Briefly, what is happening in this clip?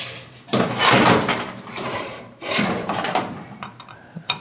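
Metal hand tools clattering and clinking on a steel workbench as Allen keys are picked out and tried.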